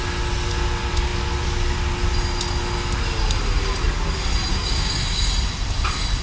Kaliningrad, Russia, construction works
some building/construction works and distant sound of fountains
Kaliningradskaya oblast, Russia